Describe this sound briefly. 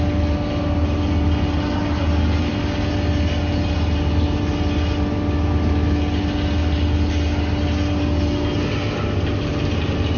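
Belt-driven hammer mill pulverizer with its cyclone blower running steadily while grinding maize into feed meal: a loud, even hum with a constant tone over it.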